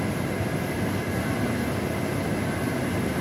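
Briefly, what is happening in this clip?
Steady café room noise: an even low rumble with a faint, thin high-pitched tone running through it.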